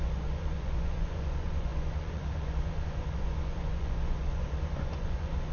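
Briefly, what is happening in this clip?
A steady low hum.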